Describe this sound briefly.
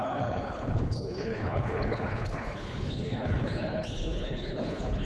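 Game sound from an indoor basketball court: a basketball bouncing on the hardwood floor with repeated sharp thuds, and players' indistinct shouts and calls echoing around the gym.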